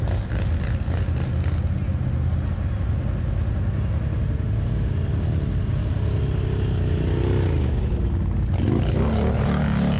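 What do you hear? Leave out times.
ATV engine running hard under way, its pitch rising and falling as the throttle is worked.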